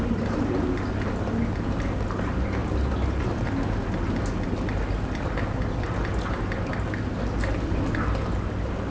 Strada Postăvarului, Brașov, Romania - 2020 Christmas in Brasov, Transylvania - A Suprisingly Calm Street
It was Christmas yesterday, so I took a walk through the historical city centre. Despite the pandemic there were many people on the streets. Yet as usual, they pack the "main street" of sorts (think Oxford Street in London) but a couple of steps away there's a parallel street which is almost empty so you can hear rain drops and roof drainpipes. Recorded with Superlux S502 Stereo ORTF mic and a Zoom F8 recorder.
România, 25 December 2020, 17:55